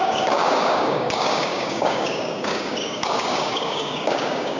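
A Basque pelota rally: sharp smacks of the hard ball struck by bare hands and hitting the court walls, about one a second, loudest about two seconds and four seconds in, with short squeaks of players' shoes on the floor between them.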